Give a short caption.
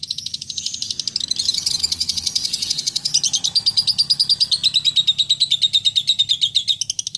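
Fischer's lovebird giving its long ngekek chatter.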